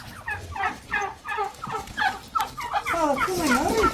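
Domestic turkeys gobbling: a quick run of short calls, about three or four a second.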